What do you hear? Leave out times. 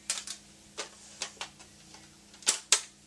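Irregular sharp clicks and light knocks of small makeup containers being handled and opened.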